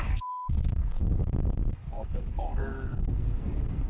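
Strong wind buffeting the microphone, with a short single-pitch beep about half a second in, during which the other sound cuts out. A person's voice is heard over the wind in the second half.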